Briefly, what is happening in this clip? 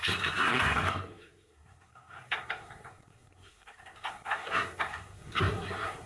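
Handling noise from assembling a sheet-metal battery charger case.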